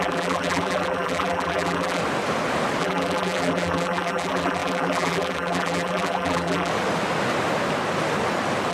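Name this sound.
river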